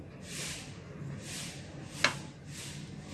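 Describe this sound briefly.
A knife cutting the crusts off a slice of white bread on a steel plate.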